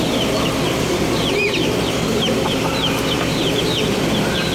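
Birds in the yard chirping: many short, high chirps scattered throughout, with a soft low cluck once or twice.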